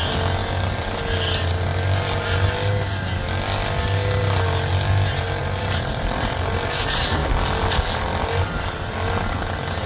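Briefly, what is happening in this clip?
An engine running steadily, its pitch wavering slightly up and down.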